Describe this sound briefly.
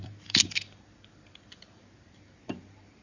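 A glass beer bottle of IPA being opened: light glass clinks.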